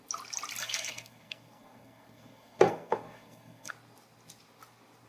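Milk poured from a small glass bowl into a stainless-steel saucepan of cream, a splashing pour of about a second, followed about two and a half seconds in by a sharp knock and faint taps as a silicone spatula stirs the mixture.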